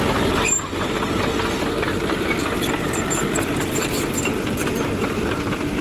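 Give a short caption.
Diesel engine of earthmoving machinery running steadily.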